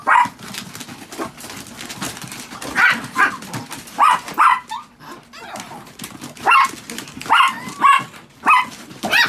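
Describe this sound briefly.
Chihuahuas barking: about a dozen sharp, high-pitched yapping barks in irregular bursts.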